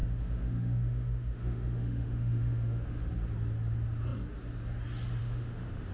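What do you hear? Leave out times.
Street ambience dominated by a loud, steady low rumble of motor traffic.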